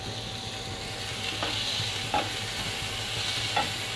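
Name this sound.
frying onions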